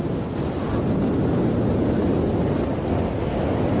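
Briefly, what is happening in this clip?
Steady wind rushing over the microphone of a camera carried by a skier moving downhill, a dense noise heaviest in the low end.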